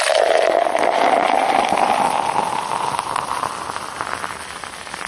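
Beer being poured into a glass, the pouring note climbing steadily in pitch as the glass fills, with many small clicks, loudest at the start and fading out near the end.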